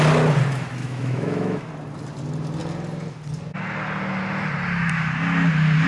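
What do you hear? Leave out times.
Plymouth Valiant rally car at speed on a gravel stage, passing several times: its engine revving up and falling back as it swells in and fades, with the hiss of tyres on gravel. The sound changes abruptly between passes.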